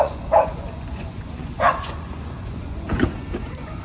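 A few short, faint voice-like sounds, then about three seconds in a click and a faint steady whine as the Tesla Model 3's driver door is released and its frameless window glass motors down a little.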